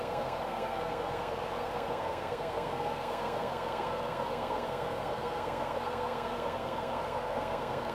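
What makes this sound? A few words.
background hum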